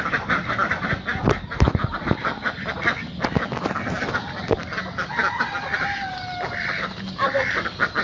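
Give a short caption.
A small flock of domestic ducks quacking in rapid, continuous chatter as they walk along, with a few sharp clicks in between.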